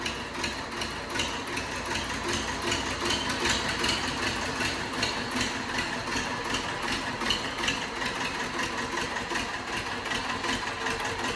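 TAFE 25 DI tractor's two-cylinder diesel engine running steadily as the tractor moves off slowly, with an even firing beat throughout.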